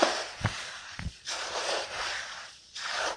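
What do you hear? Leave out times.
Hand tool stirring a tote of damp crushed charcoal mixed with worm castings.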